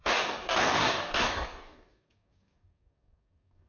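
.22 sport pistols firing three shots in quick succession, about half a second apart, each ringing out in the hall's reverberation and dying away about two seconds in.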